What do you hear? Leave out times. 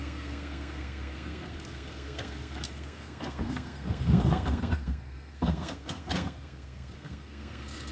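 Caterpillar 320C hydraulic excavator working, its six-cylinder diesel engine running steadily under load with a constant low drone. Several loud clusters of cracks and knocks break in as the bucket works through brush and branches.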